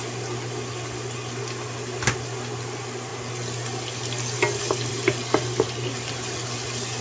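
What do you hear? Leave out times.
Chopped garlic and onions sizzling gently in oil in a nonstick wok while a wooden spatula stirs them.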